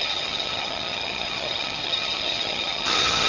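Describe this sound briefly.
F-35 Lightning II fighter jet engine running: a steady rush with high whining tones.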